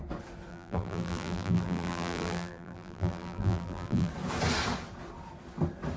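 Cardboard boxes being handled: an inner box is slid up out of its outer carton, cardboard scraping against cardboard, with several dull knocks.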